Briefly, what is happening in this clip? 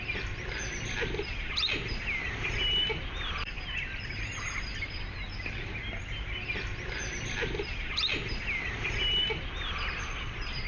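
Outdoor forest ambience full of bird calls: many short high chirps repeating throughout.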